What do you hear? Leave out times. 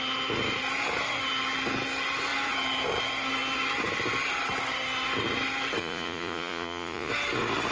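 A Proctor-Silex electric hand mixer runs steadily, its beaters whirring through thick cream cheese batter in a stainless steel bowl and knocking against the bowl now and then.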